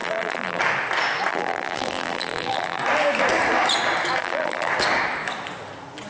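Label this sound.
table tennis ball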